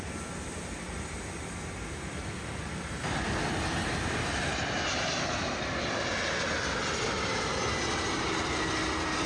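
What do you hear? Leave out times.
Airbus A320neo's Pratt & Whitney geared turbofan engines on landing approach and touchdown.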